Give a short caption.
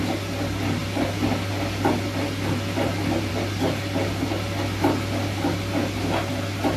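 Siemens front-loading washing machine running a wool cycle.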